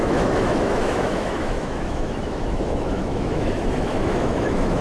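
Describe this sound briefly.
Ocean surf breaking and washing up a sandy beach, rising in louder surges as waves come in, with wind buffeting the microphone.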